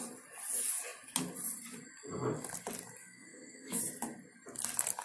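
Metal spoon stirring ginger chai in a stainless steel saucepan, scraping and clinking irregularly against the pan as the tea comes to its final boil on a high gas flame.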